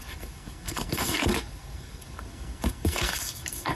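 Stiff paper cards being handled: a brief rustle and slide with a soft tap about one and a half seconds in, then a few light clicks of card against card near the end.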